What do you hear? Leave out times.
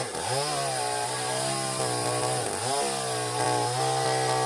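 Two-stroke chainsaw running hard while cutting into a coconut palm trunk.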